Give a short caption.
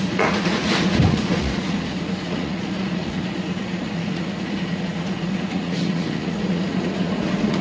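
Steady low hum of room background noise.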